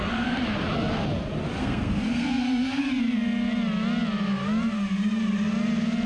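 FPV racing quadcopter's motors and propellers whining, the pitch rising and falling with the throttle as it banks through the course.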